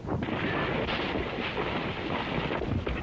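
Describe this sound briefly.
Horses galloping on a dirt trail, hoofbeats in a fast, dense clatter, on a thin-sounding 1930s film soundtrack.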